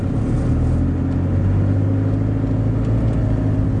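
Steady engine and road noise of a Toyota HiAce van being driven, heard from inside the cabin as a continuous low drone.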